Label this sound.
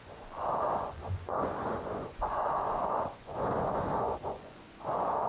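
breathing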